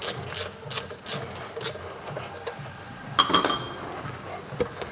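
Hand ratchet clicking in short, even strokes, about three a second, as the screws holding a plastic engine cover are undone. About three and a half seconds in comes a sharper knock with a brief ring, then a few light knocks as the cover is handled.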